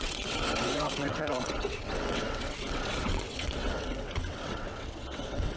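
Mountain bike's rear freehub buzzing as the rider coasts down the trail, with short clicks and knocks from the bike over rough ground.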